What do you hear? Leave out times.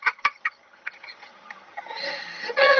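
A young girl in an uncontrollable laughing fit.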